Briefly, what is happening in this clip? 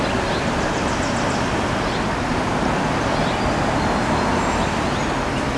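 Steady outdoor background hiss and hum.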